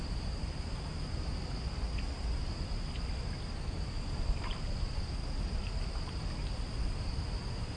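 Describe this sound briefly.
Insects droning in one steady high-pitched note, over a low rumble and a few faint scattered ticks.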